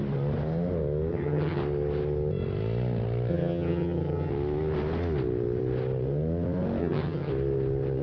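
Pit bike's single-cylinder four-stroke engine ridden hard on a dirt track, heard close from onboard. The revs climb and drop again and again as the throttle is worked through the lap.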